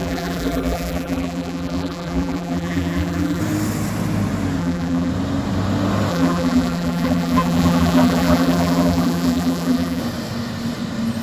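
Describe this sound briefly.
Side-loading garbage truck's diesel engine revving up and down as it drives along the road.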